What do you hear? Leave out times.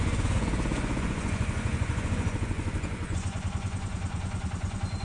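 Auto-rickshaw's small engine running as it drives along, heard from inside the open cab with a fast, even buzz.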